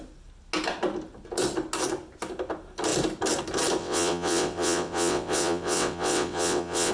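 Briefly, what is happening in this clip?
Ratchet wrench clicking in quick, even strokes as nylock nuts are run down onto carriage bolts.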